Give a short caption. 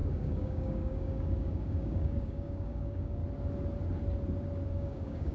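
Inside a moving city bus.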